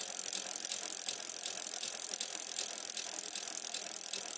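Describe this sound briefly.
Mountain-bike rear freehub ticking as the wheel spins freely.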